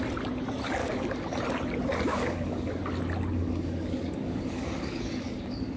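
Lake water lapping and sloshing in the shallows around an inflatable kayak, with a few brief splashes near the middle. A steady low hum runs underneath and fades out about three and a half seconds in.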